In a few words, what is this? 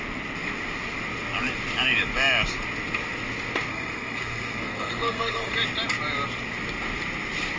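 machinery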